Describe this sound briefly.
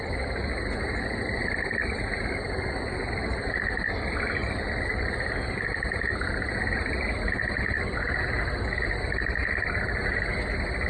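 Frogs croaking.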